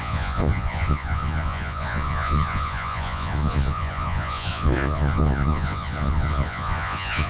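Several emergency-vehicle sirens sounding at once, their rapidly wavering pitches overlapping, over a dense low rumble.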